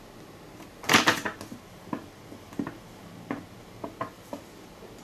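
Paper leaflets being handled and leafed through: a short rustle about half a second in, then a scattering of light clicks and taps.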